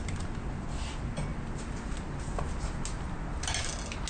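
Knife slitting open vacuum-sealed plastic sous vide bags, the plastic crinkling in a few sharp crackles, the loudest near the end.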